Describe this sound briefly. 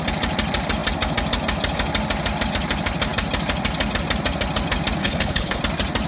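Antique stationary engine running at a steady speed, with a fast, even beat of knocks.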